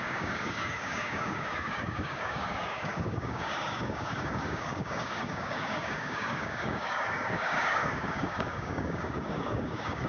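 Container freight train running past at close range: steady rolling noise from its loaded flat wagons, with the wheels clattering on the rails throughout.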